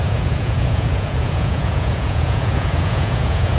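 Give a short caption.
Heavy ocean surf breaking and washing over a boulder-strewn shore, a steady rush of noise with a deep low rumble underneath.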